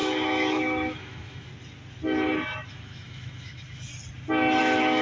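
Approaching diesel freight locomotive's multi-note air horn sounding for a grade crossing: a long blast, a short blast about two seconds in, then another long blast near the end, over a low steady rumble.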